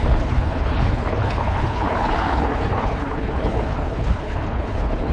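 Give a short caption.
Traffic and road noise heard from a moving bicycle: a steady low rumble under a broad noise haze.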